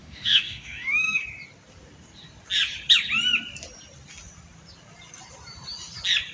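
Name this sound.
bird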